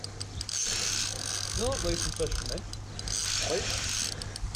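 Spinning reel working as a hooked trout is played, its mechanism giving a faint ratcheting whirr. A few short low vocal sounds come about two seconds in and again near the end.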